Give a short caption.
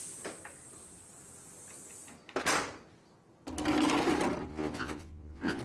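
Clicks, knocks and rustling of something being handled, with two louder scraping rushes.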